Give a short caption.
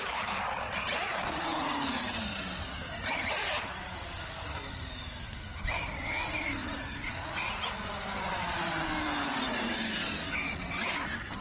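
Arrma Kraton EXB 1/8 RC truck's brushless motor whining up and down with the throttle, over and over, as it drives across concrete.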